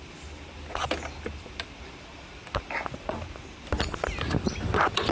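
Hand tools clicking and clinking against the bolts and wiring bracket of a BMW B48 engine while it is unbolted: scattered single clicks, then a quick run of clicks in the last couple of seconds.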